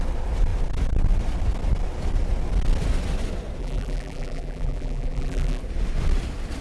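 Loud, uneven low rumble of wind buffeting and road noise from a moving truck.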